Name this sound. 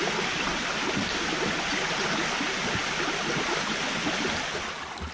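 brook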